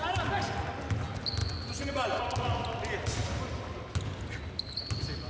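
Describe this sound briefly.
Basketball being dribbled on a hardwood court, with repeated bounces, short high sneaker squeaks and players' voices calling out, echoing in a large, mostly empty arena.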